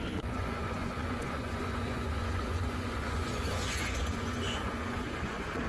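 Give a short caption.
Motorcycle being ridden along a road at steady speed: a continuous engine hum with road noise.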